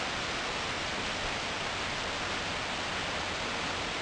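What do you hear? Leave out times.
Water jets of a large illuminated fountain falling into its basin: a steady rushing hiss of splashing water.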